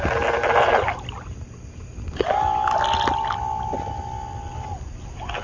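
Small electric RC boat running on a pool: water hiss and spray from the hull, and in the middle a steady high whine from its electric motor lasting about two and a half seconds, which starts and cuts off abruptly.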